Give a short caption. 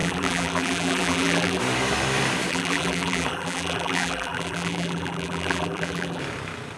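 ATV engine revving up and down while the machine pushes snow with its front plow blade.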